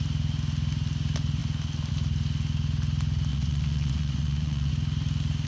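A steady low hum of a running motor, pulsing finely and evenly, with a faint steady high tone above it and a few scattered small clicks.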